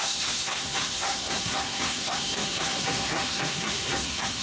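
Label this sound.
steam locomotive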